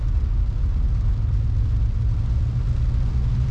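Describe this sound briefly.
Steady low rumble of a car driving on a wet road, heard inside the cabin, with heavy rain hitting the windshield and the wipers sweeping across it.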